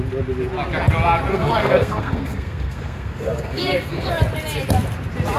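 A football being kicked on an artificial-turf pitch: four sharp thuds, the loudest about half a second in, among players' distant shouts.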